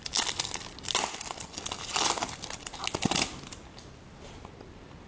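Foil trading-card pack wrapper being torn open and crinkled by hand, a string of sharp crackles that stops about three and a half seconds in.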